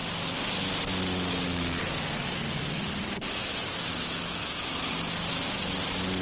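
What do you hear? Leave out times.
Twin radial piston engines of C-119 cargo planes running at high power for takeoff and flight.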